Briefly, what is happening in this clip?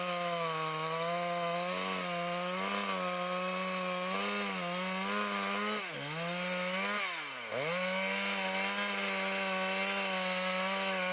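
Large two-stroke chainsaw cutting into a thick tree trunk at full throttle, its pitch sagging and wavering under load.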